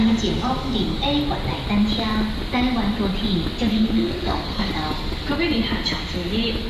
台灣高鐵台中站, Taiwan - Walking through the station
Walking through the station, From the station hall to platform
Taichung City, Taiwan, 30 April 2015